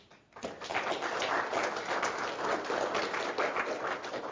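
Audience applauding, many hands clapping, building up within the first second.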